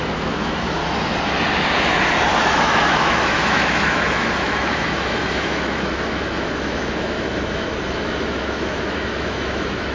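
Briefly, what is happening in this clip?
A car passing on the road.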